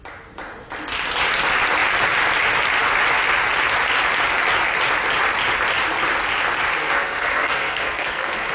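Audience and people on stage applauding: a few single claps about half a second in, swelling quickly into steady full applause that begins to thin near the end.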